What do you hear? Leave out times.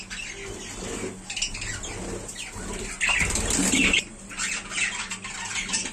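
Budgerigars chattering and chirping, with several loud, sharp squawks scattered through.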